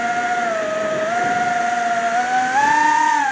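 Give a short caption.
Three-inch FPV quadcopter's motors and propellers whining steadily, the pitch swelling and falling as the throttle is eased up and down.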